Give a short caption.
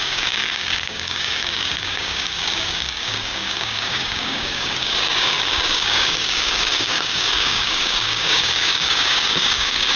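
Shredded cabbage and potatoes sizzling in oil in a cast-iron kazan, stirred with a wooden spatula.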